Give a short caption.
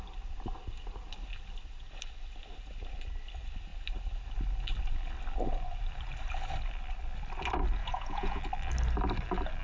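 Underwater sound picked up by an action camera in its waterproof housing: a steady low rumble of moving water with scattered sharp clicks and knocks.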